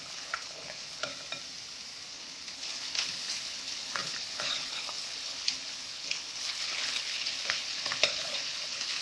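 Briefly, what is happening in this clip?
Marinated chicken wings sizzling as they are spooned into a hot frying pan of sautéed onion.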